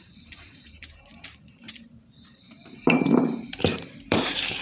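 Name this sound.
spoon and bowl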